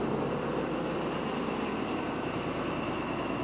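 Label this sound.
diesel train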